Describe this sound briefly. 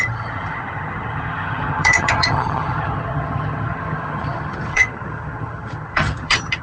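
Spoon clinking and scraping against a glass jar and dishes while salsa is spooned onto nachos.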